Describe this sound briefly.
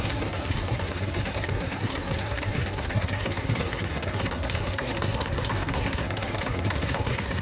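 Kubota-built Hatz E90L air-cooled single-cylinder diesel (667 cc) in a circa-1962 Kubota L12 tractor, idling steadily at an even, unchanging speed.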